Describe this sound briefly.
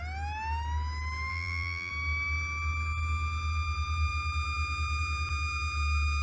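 Seagrave fire engine running with its mechanical siren and air horn.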